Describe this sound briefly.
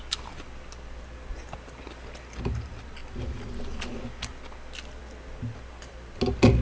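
A person chewing food close to the microphone, with scattered sharp clicks of chopsticks and a metal spoon against the bowl and pot.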